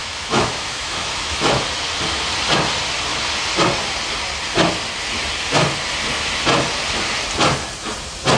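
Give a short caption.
Two NSW 38 class two-cylinder Pacific steam locomotives, 3801 and 3830, double-heading past at slow speed and working hard.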